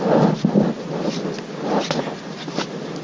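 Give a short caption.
Footsteps scuffing along a dirt forest trail.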